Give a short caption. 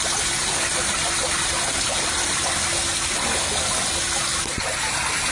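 Steady trickling and running water in a fish pond, broken by a handful of sharp pops or splashes as red-tailed catfish × tiger shovelnose catfish hybrids take floating pellets at the surface.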